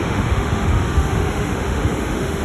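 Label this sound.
ocean surf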